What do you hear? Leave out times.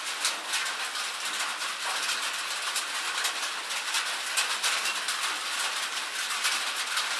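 Steady rain pattering, a constant hiss thick with small droplet ticks.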